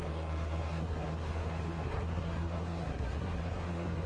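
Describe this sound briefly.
1967 Ford F250 ramp truck heard from inside the cab while driving up to highway speed: a steady low drone of engine and exhaust over road noise.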